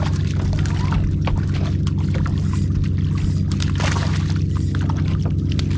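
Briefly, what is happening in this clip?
A motor's steady low hum.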